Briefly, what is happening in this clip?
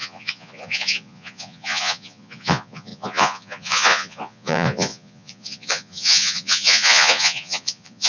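Hands tearing open and unwrapping a sealed 13-14 Upper Deck Trilogy hockey card pack: irregular crinkling and tearing of the wrapper, with small clicks and rustles as the cards are handled.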